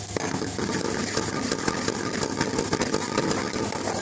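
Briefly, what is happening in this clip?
Onions frying in hot oil in a steel pan, sizzling steadily, while a metal spoon stirs and scrapes against the pan with many sharp clicks. A low steady hum runs underneath in parts.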